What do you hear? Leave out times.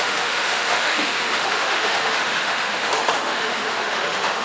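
00 gauge model train, a locomotive hauling coaches, running along the layout's track: a steady rolling rumble with faint clicking of the wheels over the rail joints.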